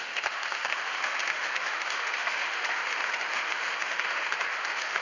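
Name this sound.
applause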